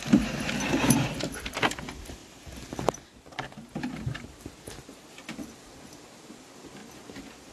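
Rustling and knocks in the first two seconds, then scattered light clicks and taps: a dog's claws on wooden decking.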